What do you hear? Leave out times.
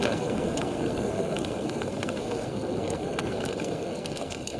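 Mountain bike rolling fast down a dirt singletrack: steady rough tyre noise and wind rush on the microphone, swelling and easing with speed, with a few sharp clicks and rattles from the bike over bumps.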